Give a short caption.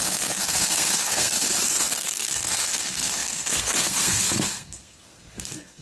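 Clear plastic packaging around a folded cotton bedsheet crinkling and crackling as it is handled and pulled open.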